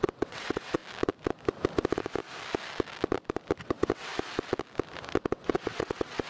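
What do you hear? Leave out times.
Ground-level fireworks crackling.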